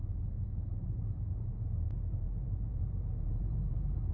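Heavy truck's diesel engine running and its road rumble heard inside the cab while driving, a steady low drone. One brief click about two seconds in.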